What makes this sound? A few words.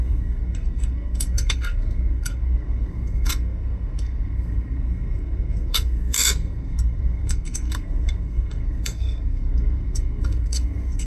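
seatpost parts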